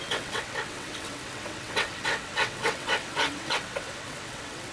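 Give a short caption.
Edge of a plastic card scraped in short quick strokes across wet watercolour paint on paper, lifting out the shapes of small stones.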